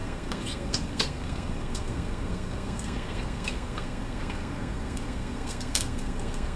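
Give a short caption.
Cooked blue crab shell being picked apart by hand: small sharp cracks and clicks at irregular intervals, with chewing.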